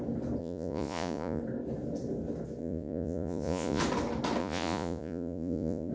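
A plastic snack packet crinkling as it is handled, in a few short bursts about half a second in and again around three and a half to four and a half seconds in, over a steady low room hum.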